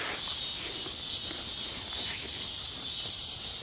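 Steady high-pitched chorus of insects buzzing in the background, with a few faint small ticks.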